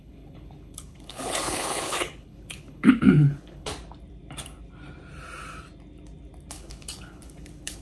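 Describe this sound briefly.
Boiled crawfish being cracked and peeled by hand and eaten close to the microphone: many small crackling clicks of shell, with chewing.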